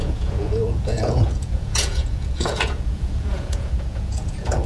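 A few separate light clicks and rattles of metal hooks and wire hangers being handled on a pegboard, over a steady low hum.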